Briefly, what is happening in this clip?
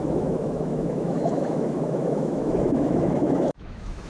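Steady wash of sea waves against a rock breakwater, mixed with wind on the microphone.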